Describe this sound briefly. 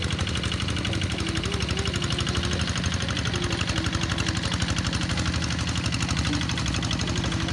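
Kubota diesel engine of a hand tractor ploughing a wet rice paddy, running steadily with a rapid knocking beat.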